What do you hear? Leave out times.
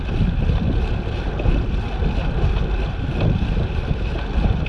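Wind buffeting the microphone of a camera riding on a moving bicycle, a steady low rumble.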